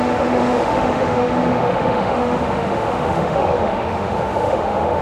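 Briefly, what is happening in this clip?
Berlin U1 U-Bahn trains running through an elevated station with a steady rumble and hum.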